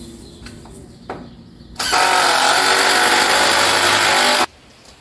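Cordless drill driving a screw into a wooden 2x4, running steadily for about two and a half seconds and stopping suddenly, after a couple of light knocks of the board being handled.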